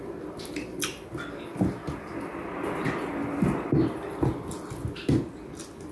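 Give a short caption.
Close-up eating sounds of dried fish and fried rice eaten by hand: chewing with a series of soft wet smacks and clicks from the mouth and fingers picking at the food.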